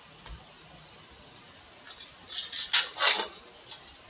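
Foil trading-card pack wrapper crinkling and cards rustling as they are handled, in short bursts that are loudest about three seconds in. Two soft low thumps, one early and one near the end.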